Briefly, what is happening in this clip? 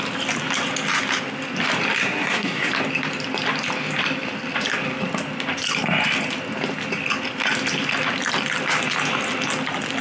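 Close-miked eating of saucy udon noodles and chicken: wet chewing and mouth smacks with irregular clicks throughout, over a faint steady hum.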